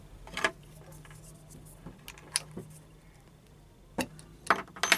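Irregular small clicks and taps of metal and plastic parts being handled, with a quick cluster near the end, as the flexible shaft's inner cable is seated and tightened in a mini rotary tool's chuck. A faint steady low hum sits underneath.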